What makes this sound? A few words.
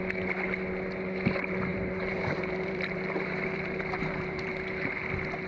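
motorboat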